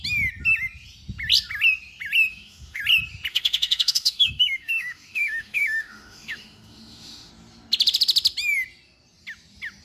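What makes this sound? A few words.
bulbul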